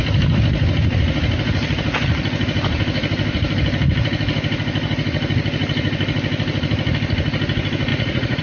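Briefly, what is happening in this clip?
A small engine running steadily with an even, unchanging hum, with a few faint knocks early on.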